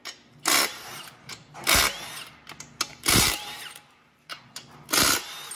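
Cordless power tool with a socket spinning out the bell housing bolts on an aluminium transmission case, in four short bursts a second or so apart.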